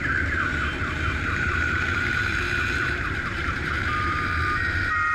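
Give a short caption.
Motorcycle horns honking in repeated short blasts, several times in quick pairs or triplets, over the steady running of motorcycle engines and road noise from a moving bike.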